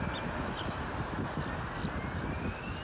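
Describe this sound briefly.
Jet aircraft engines spooling up.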